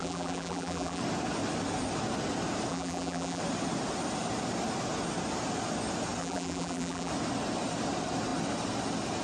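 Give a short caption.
Steady din of machine-shop machinery running, a dense even noise with no pauses.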